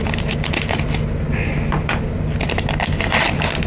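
Plastic cello wrapper of a basketball card pack crinkling and crackling as the torn-open pack is handled, in quick irregular crackles that get busier near the end.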